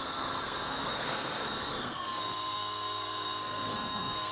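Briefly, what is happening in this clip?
Electric motor and propeller of a Bixler 3 model plane whining in flight, heard from the onboard camera with a loud rush of wind over the microphone. The whine steps up and down in pitch a few times as the throttle changes.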